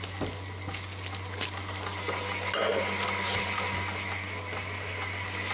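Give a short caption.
KitchenAid Heavy Duty stand mixer running, its dough hook turning through a very dry brioche dough, with a few knocks.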